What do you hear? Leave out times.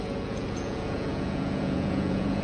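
Steady machine hum of a conveyor line and overhead belt magnet separator running as they carry crushed engine fragments.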